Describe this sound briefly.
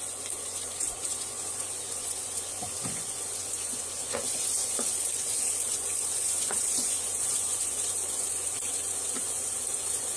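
Chopped onions sizzling as they fry in hot oil in a frying pan.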